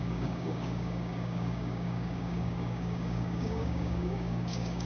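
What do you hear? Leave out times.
Steady low electrical hum in the room, with a few soft clicks and taps from a knife and fish being handled on a wooden cutting board while bluegill are cleaned.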